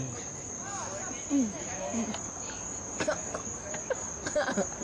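A steady, high-pitched insect trill, with a few faint clicks and small short sounds underneath.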